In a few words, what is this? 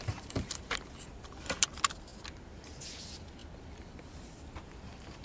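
fishing reel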